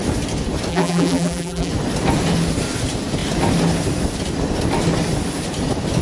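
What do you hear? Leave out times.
Mechanical punch presses stamping steel door hinge fittings: a continuous, rapid clatter of press strokes and die impacts over a steady machine hum.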